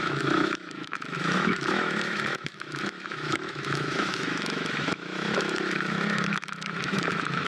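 Husqvarna FX 350 dirt bike's four-stroke single-cylinder engine under hard throttle, dropping off and picking back up about five times as the rider chops and reapplies the throttle. Sharp clicks and knocks of the bike over rough ground come through throughout.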